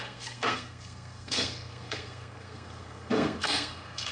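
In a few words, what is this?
knocks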